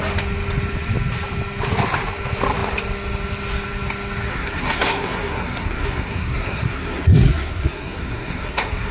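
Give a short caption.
Hydraulic baler's power pack running with a steady hum while plastic waste (bottles, film) cracks and snaps irregularly in the baling chamber.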